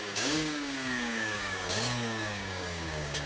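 Yamaha F1ZR two-stroke single-cylinder engine revved through a gutted stock exhaust: a quick throttle blip at the start, another about half a second later and a third about one and a half seconds in, the revs sinking slowly back toward idle after each.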